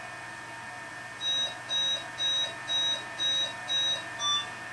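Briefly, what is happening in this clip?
ESU LokSound V4.0 sound decoder in a Liliput model of a BLS RABe 515 electric multiple unit, playing the standing train's steady electrical hum.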